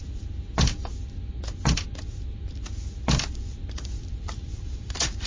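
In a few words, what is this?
door knock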